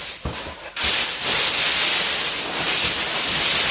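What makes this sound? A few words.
balloon inflator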